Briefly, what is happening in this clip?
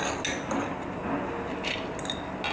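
Metal fork clinking and scraping against a plate and glass tray as chicken pieces are spread onto bread slices: a scatter of light clinks, some in quick clusters, over steady background noise.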